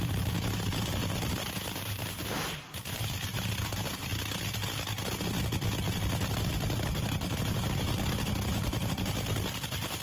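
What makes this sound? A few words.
dragster engine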